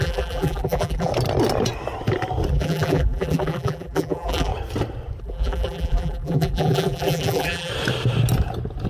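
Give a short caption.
Close handling noise of hard plastic toys: a toy horse and figures turned and rubbed in the hands right at the microphone, making an irregular run of scrapes, clicks and knocks over a low rumble.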